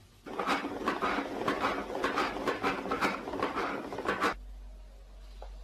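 A rapid run of hard clattering and ratcheting clicks, dense and loud, lasting about four seconds and stopping abruptly.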